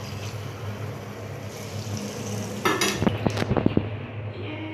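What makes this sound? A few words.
clinking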